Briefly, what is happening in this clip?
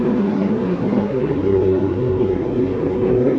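Lotus Emira's supercharged 3.5-litre V6 under way.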